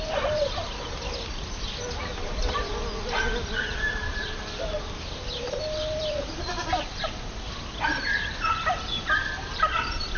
the dog, the sheep and the other little friends